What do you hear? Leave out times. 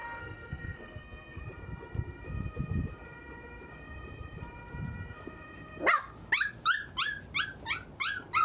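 Bearded Collie puppies yelping and howling in high cries.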